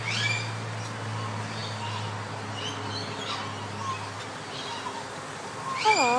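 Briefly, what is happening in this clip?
Male Eclectus parrot making faint high chirps.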